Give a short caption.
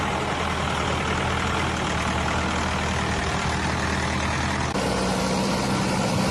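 Farm tractor's diesel engine running steadily while it works a flooded, muddy field with cage wheels and a cultivator.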